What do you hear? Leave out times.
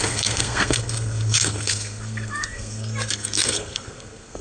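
Feathery green plant stems being cut with a hand blade and snapped and torn by hand, giving a scattered run of sharp clicks, snaps and crunches, with stones shifting underfoot.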